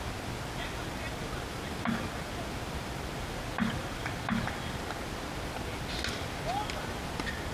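Four sharp, separate knocks of a cricket bat, spread over several seconds: the bat tapped on the hard court surface at the crease, then a brighter crack as it meets the ball.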